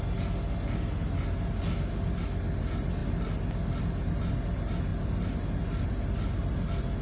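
Steady low rumble and hum of a ship's engines and machinery heard on the bridge while the vessel gets under way, with a faint ticking about twice a second.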